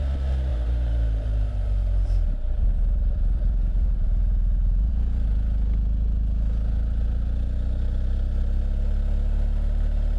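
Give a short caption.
BMW R1250 GS Adventure's boxer-twin engine on the move under a heavy, steady wind rumble on the microphone.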